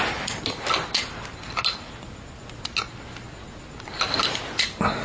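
Hard plastic toy pieces clicking and knocking on a toy train playset as it is handled, in two short bursts of clatter with a pause between.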